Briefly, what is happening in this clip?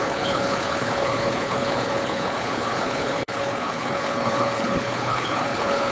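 Rotary floor buffer with a sanding screen and an attached dust-collection vacuum, running steadily while screening a red oak hardwood floor to abrade the old polyurethane before recoating. There is an even machine hum with a steady whine over it, broken by two very brief dropouts.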